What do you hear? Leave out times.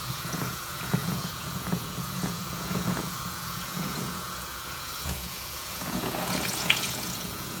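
Bathroom faucet running into a sink full of foam while a lathered sponge is squeezed and worked by hand, with short wet squelches now and then.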